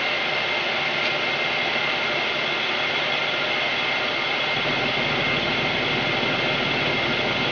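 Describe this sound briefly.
Ursus CitySmile 12LFD city bus, heard inside the cabin.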